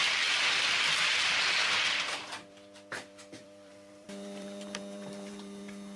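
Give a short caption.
Model train running along layout track.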